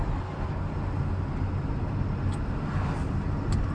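Cab noise of a small truck driving along a road: a steady low rumble of engine and tyres.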